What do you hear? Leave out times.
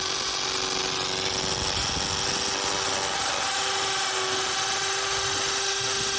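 Harden 750172 710 W corded impact drill spinning up and drilling into a concrete floor.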